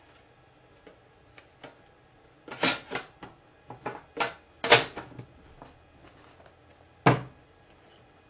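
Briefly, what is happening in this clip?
Scattered clicks and knocks of hard items being handled and shuffled.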